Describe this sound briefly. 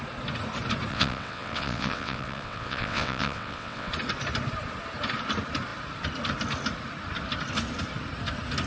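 Miniature ride-on train running along its narrow-gauge track, with a steady rumble and wheels clicking over the rail joints.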